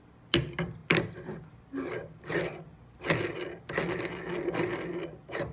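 Heavy knurled steel lid of a critical point dryer's pressure chamber set down with two sharp metal clanks, then screwed down onto the chamber's threaded steel rim: a run of metal-on-metal grating from the threads, ending in a knock as it seats tight to seal the chamber.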